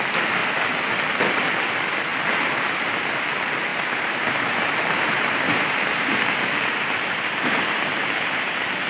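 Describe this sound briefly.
Steady rain falling on floodwater, with a few faint knocks now and then.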